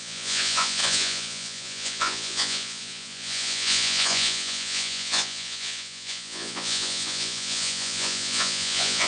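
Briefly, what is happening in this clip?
Shredded cooked chicken breast frying in hot oil and onion in a nonstick pan, sizzling, while a silicone spoon stirs it with frequent short scrapes and knocks against the pan.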